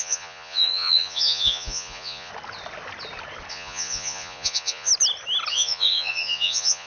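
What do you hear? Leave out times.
Tledekan gunung singing.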